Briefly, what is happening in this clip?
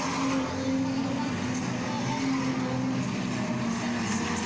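Race car engines running and revving on a track, their pitch rising and falling.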